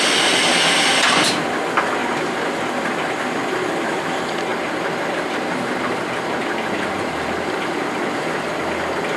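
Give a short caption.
Automated pallet dispenser running.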